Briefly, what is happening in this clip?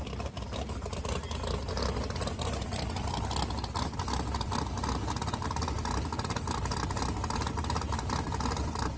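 Engines of Limited Drag Radial race cars running loud.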